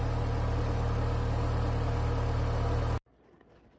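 A 2004 Honda Civic's four-cylinder engine idling steadily in the open engine bay. The sound cuts off abruptly a little over three seconds in, leaving faint room tone.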